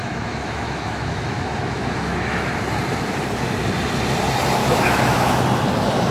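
Steady outdoor background noise, a low rumble with hiss, slowly getting louder. There are no distinct chewing clicks or other separate events.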